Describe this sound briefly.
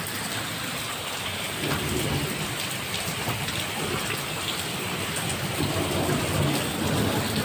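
Steady rain falling on a paved courtyard and rooftops, with low rumbles that swell and fade several times.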